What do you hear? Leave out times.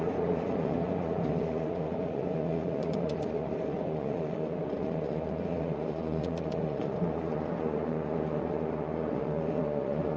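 Toyota MR2 (SW20) cruising at a steady speed: constant engine and road noise from its mid-mounted four-cylinder engine and tyres.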